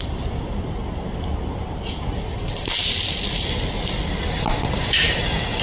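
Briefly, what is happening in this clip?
Glass marbles rolling on a hard polished floor and clicking against one another: scattered sharp clacks.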